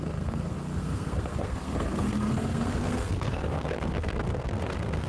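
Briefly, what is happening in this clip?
Suzuki Boulevard C50's 805cc V-twin engine running while riding.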